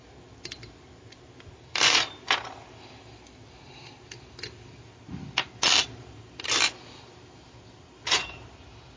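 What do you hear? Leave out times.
Small metal chainsaw parts and hand tools clinking and clattering on a workbench as they are picked up and set down: scattered single clinks.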